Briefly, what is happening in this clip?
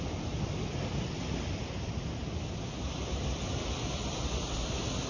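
Steady wash of ocean surf against a rocky shoreline, mixed with wind rumbling on the microphone.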